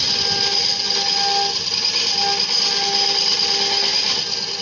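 Turning gouge cutting a large wooden disc spinning on a belt-driven lathe: a steady, loud hissing scrape of wood being shaved, with a fainter tone that comes and goes.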